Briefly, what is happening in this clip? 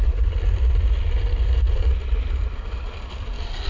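Wind buffeting the camera microphone of a longboarder riding downhill at speed, over the steady rolling noise of the wheels on asphalt.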